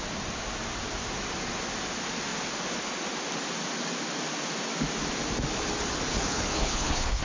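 A steady rushing noise like moving air, with low rumbles on the microphone from about four and a half seconds in that stop abruptly near the end.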